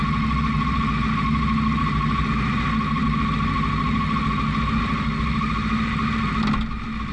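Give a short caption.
A few faint clicks.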